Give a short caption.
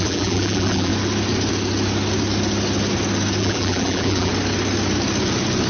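Open-wheel race car engine idling steadily, its speed shifting slightly a couple of times.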